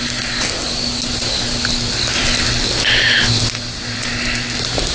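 Small campfire of damp, gathered twigs and branches hissing as moisture steams out of the wood, with a handful of sharp crackles and a stronger hiss about three seconds in.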